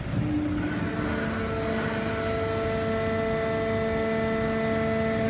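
Fully automatic horizontal hydraulic waste-paper baler running: steady machine noise with a whine of several held tones that sets in about a second in.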